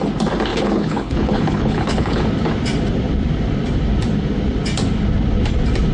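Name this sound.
thunderstorm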